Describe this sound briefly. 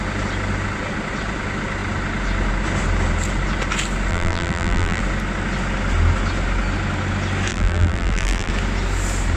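Steady low rumble and hiss of background noise, with a few faint rustles as a T-shirt is handled and smoothed out on a plastic sheet.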